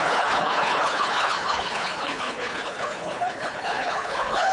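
Audience laughing, loudest at first and slowly dying down.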